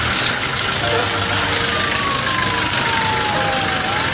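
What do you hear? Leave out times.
London black cab (FX4/Fairway-style taxi) with a diesel engine, pulling away and driving off down the street.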